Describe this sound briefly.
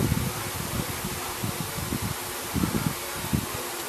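Soft, irregular rustling and bumps of hands working yarn with a crochet hook close to the microphone, over a steady faint hiss and low hum.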